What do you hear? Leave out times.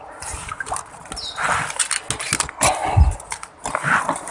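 Irregular sharp clicks from an ultralight spinning reel and short bursts of splashing as a hooked hampala (sebarau) fights at the surface.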